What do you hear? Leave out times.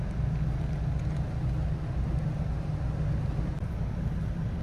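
Steady low rumble of a moving electric commuter train heard from inside the passenger car: wheels running on the rails, with faint scattered clicks.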